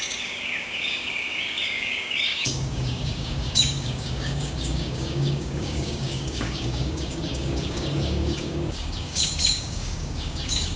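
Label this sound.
box grater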